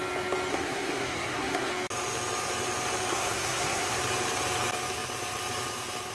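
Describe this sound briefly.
KitchenAid tilt-head stand mixer's motor running steadily with a whine as its beater works cream cheese frosting in the steel bowl.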